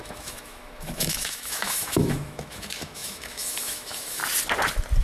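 Scattered clicks, knocks and rustles of things being handled at a lectern during a pause, with a brief low voice-like murmur about one and a half seconds in.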